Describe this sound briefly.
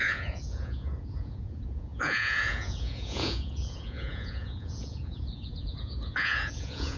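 A man breathing hard with each push-up: about six sharp, forceful exhalations spread over the stretch.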